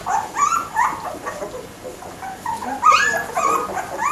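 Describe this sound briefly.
A litter of newborn Dalmatian puppies whimpering and squeaking.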